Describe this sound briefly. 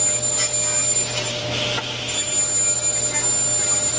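Table saw running with a steady low hum and a high, thin whine while pine boards are ripped along the fence, with short stretches of hissy cutting noise.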